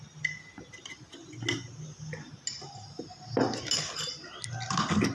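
Light metallic clicks and taps as a soldering iron, tools and component leads are handled against an aluminium heatsink plate, with a few sharper knocks a little past halfway and near the end. A faint low hum runs behind.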